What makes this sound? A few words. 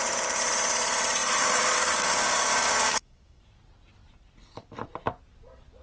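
bandsaw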